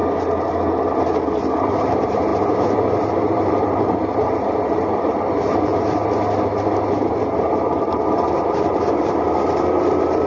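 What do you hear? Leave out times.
Motorcycle engine running steadily at cruising speed, heard from the bike itself, its pitch holding nearly constant.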